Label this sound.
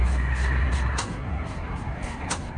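vehicle engine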